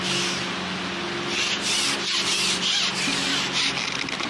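Carbon fishing pole and tackle rubbing and scraping as the pole is worked while playing a lively hooked carp: repeated rasping strokes that quicken into rapid scratching near the end, over a steady low hum.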